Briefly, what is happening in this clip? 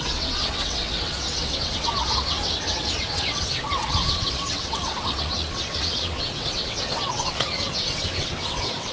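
Birds calling.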